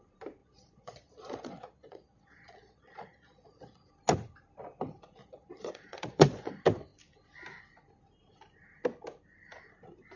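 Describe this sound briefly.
Hands pressing and striking a plastic armrest trim piece into the rear door panel of an Audi A4 B8, making dull thunks.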